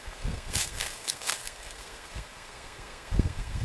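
Dry fallen leaves and grass rustling and crunching as a person shifts position on the ground: a few short crackly rustles about a second in, then low thuds and scuffs near the end.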